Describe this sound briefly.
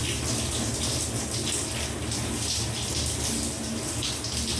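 Shower running: a steady spray of water with irregular splashes.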